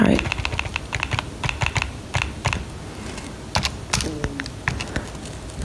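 Keys of a Casio fx-85GT Plus scientific calculator being pressed, an irregular run of light clicks as an expression is keyed in.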